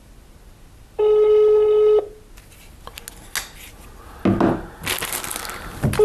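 Telephone ringing tone of an outgoing call from a phone on speakerphone: a steady low beep about a second long, then the next one starting near the end, while the call waits to be answered. Between the beeps there are a click and rustling handling noises.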